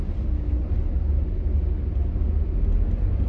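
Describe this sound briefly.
Volvo B7TL double-decker bus's six-cylinder diesel engine running, heard from inside the passenger saloon as a steady deep rumble. Short hisses of air come a few times.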